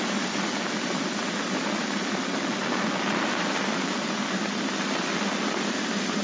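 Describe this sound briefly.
Steady rain falling, with the rush of a waterfall blended in: an even, unbroken hiss.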